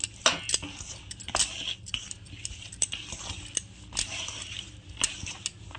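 Bangles clinking in quick irregular clicks as a hand rubs oil into dry flour in a steel bowl, with a soft scraping of flour against the metal.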